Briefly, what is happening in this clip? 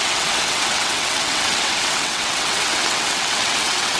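Waterfall of the Bhagirathi River plunging through a narrow rock gorge into a churning pool: a steady, dense rush of falling white water that holds at the same loudness throughout.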